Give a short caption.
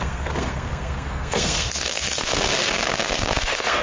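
Large Titanball crackling firework going off in a frying pan.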